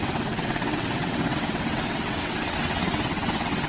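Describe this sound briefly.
Sikorsky MH-60S Knighthawk helicopter running on the ground with its rotors turning. Its twin turboshaft engines give a loud, steady sound with a strong high turbine hiss over a low rotor rumble.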